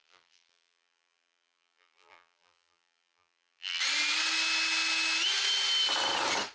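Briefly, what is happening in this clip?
Cordless drill-driver driving a screw through a wooden batten into a bamboo board.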